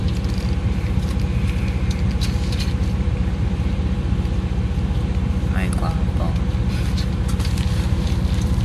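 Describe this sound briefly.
Steady low rumble of a moving road vehicle heard from inside its cabin.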